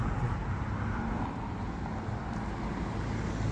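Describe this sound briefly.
City street traffic.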